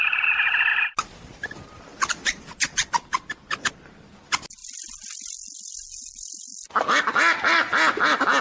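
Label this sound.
animals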